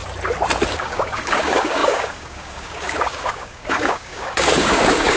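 Water splashing and sloshing. About a second in, the sound changes abruptly to a different recording of splashing water, and it changes back again near the end.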